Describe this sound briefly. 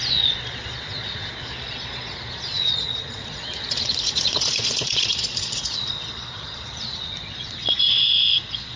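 Birds chirping outdoors.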